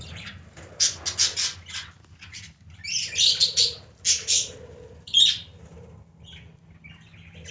Sound effects > Animals
Parrots - Budgerigar; Small Flock Chirping and Flapping Wings.
Recorded with an LG Stylus 2022 at Wild Georgia Safari Park in Aline, Georgia. A small flock of budgies, known colloquially as parakeets, chirp and flutter. These small Australian birds are one of the most commonly-kept pet birds.